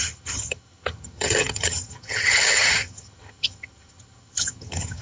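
Chewing a crunchy goldfish-shaped cracker: faint, scattered crunches, with a longer stretch of crunching about two and a half seconds in.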